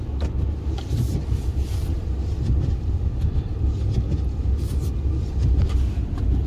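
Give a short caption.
Steady low rumble heard inside the cab of a Ram pickup truck rolling slowly through deep snow: engine and tyres working through a snow-covered parking lot, with a couple of brief louder swishes along the way.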